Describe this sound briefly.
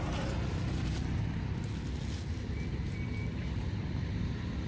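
Street ambience: a steady low rumble of traffic and wind.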